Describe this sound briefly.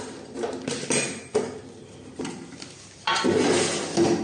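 Sheet-metal panels and parts of a small coffee roaster being handled and fitted back together by hand: irregular clicks, knocks and metallic rattles.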